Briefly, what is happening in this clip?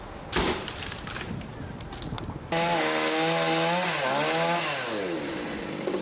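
Two-stroke chainsaw running in several spells, revving up to a steady high pitch while cutting and dropping back between cuts. Sharp knocks sound in between.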